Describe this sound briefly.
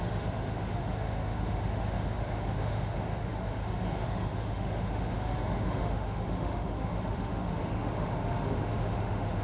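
Steady low drone of ships' engines running, with a broad rush of noise over it.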